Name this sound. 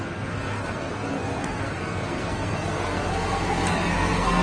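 road traffic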